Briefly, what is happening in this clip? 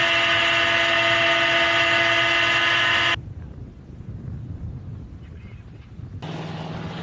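Military vehicle and aircraft engine noise in abruptly cut segments.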